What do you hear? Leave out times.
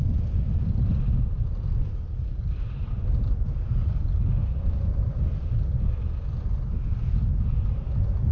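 Wind buffeting the microphone of a handlebar-mounted camera on a bicycle ridden into a headwind: a steady low rumble.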